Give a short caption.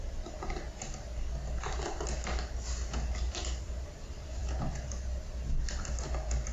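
Typing on a MacBook Pro laptop keyboard.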